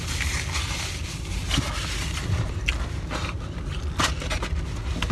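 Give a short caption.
Eating from a styrofoam takeout container: scattered light scrapes and clicks of a plastic spoon against the foam, with napkin rustling, over a low steady hum.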